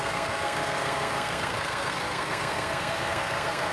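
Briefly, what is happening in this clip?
Tractor diesel engine running steadily while the rear pallet fork mast is worked on the hydraulics.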